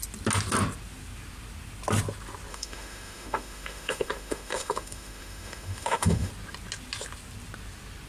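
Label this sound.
hand tools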